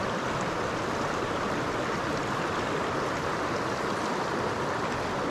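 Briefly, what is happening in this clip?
Mountain stream rushing over boulders in small cascades.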